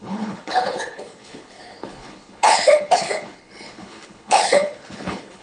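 A person coughing in short, sharp bursts: two close together about two and a half seconds in, another a second and a half later, and one more near the end.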